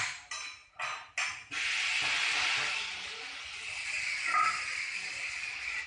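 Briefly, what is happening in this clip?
Metal clinks and knocks from the rim and tools of a tyre curing mould.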